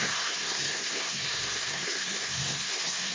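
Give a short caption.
Tomato masala sizzling and bubbling in a pan, a steady hiss that eases slightly, with a few soft knocks as pieces of fried okra and onion are dropped in.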